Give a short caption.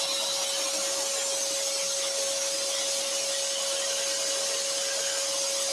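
Axminster Trade AT406SS scroll saw running steadily, its modified-geometry blade cutting curves in a thin wooden panel. A constant hum sits under a high hiss.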